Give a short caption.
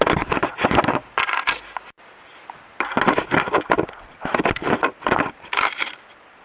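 Gray wolf investigating a trail camera at close range.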